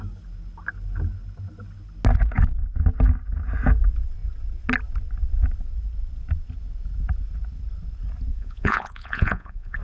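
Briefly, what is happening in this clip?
Water splashing and sloshing at the side of a small boat, with many irregular knocks against the hull and a steady deep rumble, as a large pike is released into the lake.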